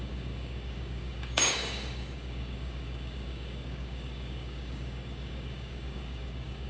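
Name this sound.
metal clink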